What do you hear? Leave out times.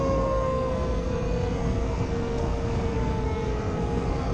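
Steady diesel engine and road noise inside a fire engine's cab on an emergency run, with a constant whine.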